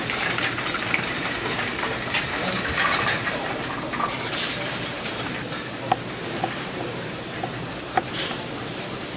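Steady background noise of a busy market stall, with a few scattered sharp clicks and clinks, two close together near the end.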